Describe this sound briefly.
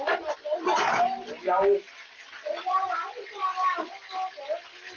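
Sliced white radish tipped into a pot of broth.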